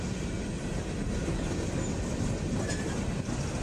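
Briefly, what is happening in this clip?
Freight train of coal gondola cars rolling past close by: a steady rumble of steel wheels on rail, with irregular clacks.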